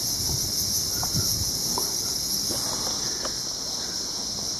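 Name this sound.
cicada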